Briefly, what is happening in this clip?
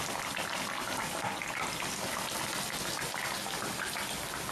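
Batter-coated fish deep-frying in mustard oil, a steady dense sizzling crackle of many small pops.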